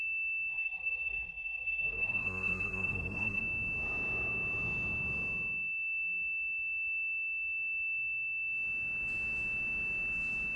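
A steady, high, pure tone held without change, fading away near the end. Under it a soft hiss swells up twice and dies down.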